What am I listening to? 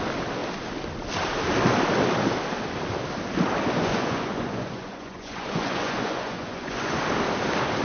Soundscapes > Nature
Sea waves - Beach
Sea waves crashing on the shore. Recorded with a Zoom H1essential
shore, coast, beach, waves, sea, ocean, seaside